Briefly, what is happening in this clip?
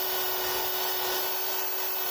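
Electric drill spinning a wire wheel brush against a boat propeller, scouring off rust and grime.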